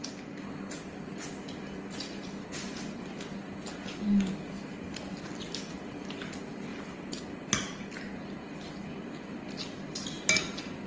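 Eating by hand from glass plates: soft scattered clicks and taps of fingers and food against the dishes, with a sharper click about seven and a half seconds in and another near the end, over a faint steady hum.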